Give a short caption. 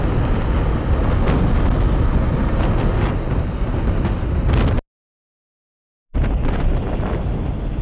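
Wind buffeting a helmet-mounted microphone on a moving motorcycle: a loud, continuous low rumble with crackling gusts.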